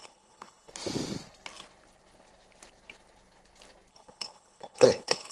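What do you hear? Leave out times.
Metal spoon clinking and scraping against a glass mixing bowl as cubed veal is tossed with oil and spices: scattered knocks with quiet gaps.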